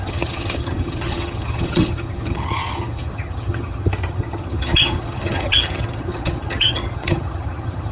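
Java sparrows making a few sharp, short clicks and chips, scattered about six times, the loudest about five seconds in, over a quiet room hiss.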